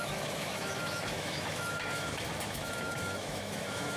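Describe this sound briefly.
Crawler bulldozer's diesel engine running as it pushes dirt.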